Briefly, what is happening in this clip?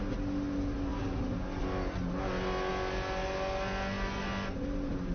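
Spec Miata race car's four-cylinder engine heard from inside the cockpit, running hard at high revs with its pitch slowly climbing under throttle.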